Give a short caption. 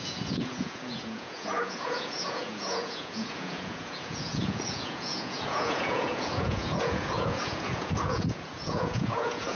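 Wind on the microphone with birds chirping over it in quick repeated notes.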